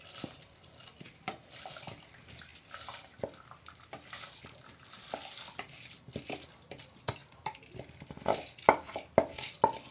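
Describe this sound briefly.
Soaked basmati rice being pushed with a wooden spatula out of a bowl into a pot of boiling water: a hissing rush as the rice slides in, with scrapes and knocks of spatula and bowl.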